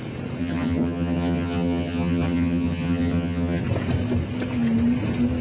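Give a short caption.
Excavator's engine and hydraulics running steadily under load while its hydraulic claw tears at a scrapped car body. The hum dips in pitch now and then as the load comes on, and short metal clanks and scrapes come through.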